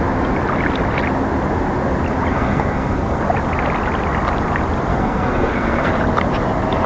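Wading through shallow lake water: water swishing around the legs with each step, over a steady rushing noise.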